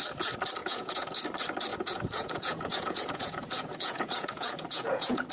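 Socket ratchet wrench being turned on the battery hold-down bolt, its pawl clicking rapidly and evenly, about six clicks a second, as the new car battery is clamped down.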